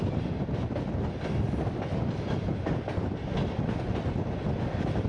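ER9T electric multiple unit running at speed, heard from inside the carriage: a steady rumble and hiss of the running gear, with irregular clicks as the wheels pass over rail joints.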